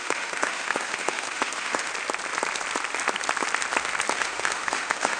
R4 00381 FR Applause
Applause recorded in a medium sized theatre hall located in Nanterre (suburb of Paris, France). At the end of the file, applause stop and people start to leave the hall while chatting.
Recorded in December 2022 with a Centrance MixerFace R4R and PivoMic PM1 in AB position.
Fade in/out applied in Audacity.
indoor, hall, clap, auditorium, cheer, hand-clapping, atmosphere, ambience, people, field-recording, hands, Nanterre, wide, show, cheering, crowd, theatre, audience, medium-sized-room, large, claps, enthusiastic, voices, applause, applauding, concert, France, applaud, clapping